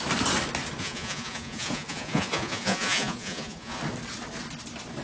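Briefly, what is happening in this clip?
A Chihuahua pawing and nosing at a pet sheet and cardboard in a plastic toilet tray.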